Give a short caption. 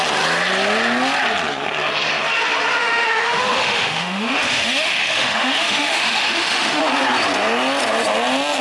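A turbocharged BMW E30 drift car's engine revving up and down over and over as it drifts, with tyres squealing and skidding.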